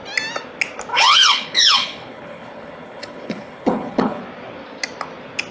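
Indian ringneck parakeet giving two loud squawks about a second in, their pitch rising then falling, after a few soft chirps; a lower, quieter call follows about four seconds in. Sharp clicks run between the calls as its beak taps against a small mirror.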